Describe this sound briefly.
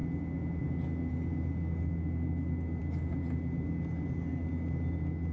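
Steady airliner cabin noise from jet engines in flight: a loud, even hum with a thin, steady high whine on top.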